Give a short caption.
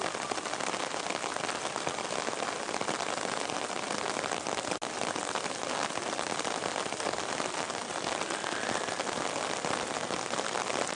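Steady rain falling on wet stone paving.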